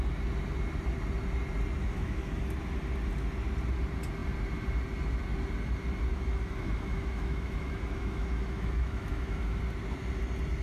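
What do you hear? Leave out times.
Cabin noise of a Boeing 757-351 on its landing rollout on a snowy runway.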